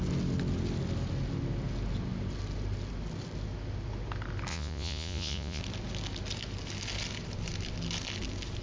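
Plastic crinkling and crackling as gloved hands handle wrapped gummy candies, in quick clusters from about halfway through, over a steady low hum.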